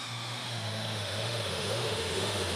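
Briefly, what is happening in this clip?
Pulling tractor's engine running hard, fading in from silence and growing louder, its low note dropping in steps.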